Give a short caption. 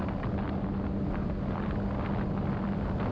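Jet boat's engine running steadily under way, a constant drone, with wind on the microphone.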